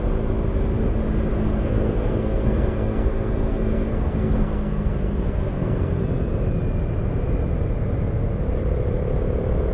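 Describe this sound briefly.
KTM 390 Duke's single-cylinder engine running while riding, its pitch slowly rising and falling several times as the throttle is opened and closed, over a steady low rush of wind noise.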